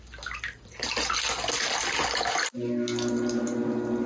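Water splashing and dripping from a wet sponge. It stops suddenly about two-thirds of the way in, and an electric pottery wheel's motor hums steadily.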